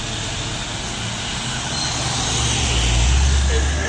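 Traffic on a hill road: passing vehicle engines and tyre noise, with a heavy low engine rumble swelling about two and a half seconds in and easing off near the end.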